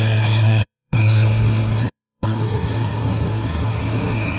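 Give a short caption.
Electric RC truck's motor whining as it drives away over asphalt, a thin whine that rises and falls in pitch over a steady low hum.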